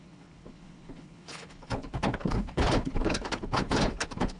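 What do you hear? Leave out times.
Steel replacement floor pan being shifted and pressed into place in a car body, clanking and rattling against the surrounding metal in a series of irregular knocks, over a low steady hum.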